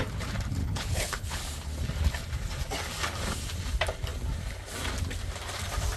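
Slim wooden rolling pin rolling and tapping thin flatbread dough on a wooden board, with scattered short knocks and the rustle of cloth being handled, over a low steady rumble.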